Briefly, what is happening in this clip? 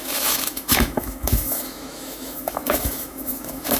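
A paperback book being handled: soft rustles of paper and cover with a few short, sharp taps spread through.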